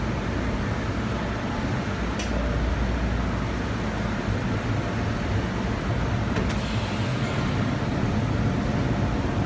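Steady rushing background noise of a factory workshop's air and machinery, with a faint click about two seconds in and a brief hiss around seven seconds.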